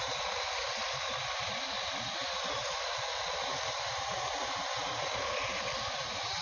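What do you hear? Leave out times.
Cordless 21-volt SeeSii mini chainsaw with a 6-inch bar, its chain cutting into dry dead wood.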